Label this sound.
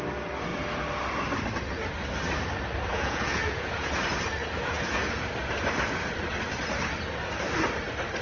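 freight train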